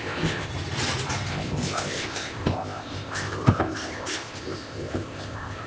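Busy street-market background with voices talking over a steady low hum, with a few short sharp clicks and knocks, the clearest about half a second in and near the middle.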